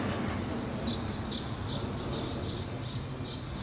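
Street ambience: a steady low traffic rumble with birds chirping over it.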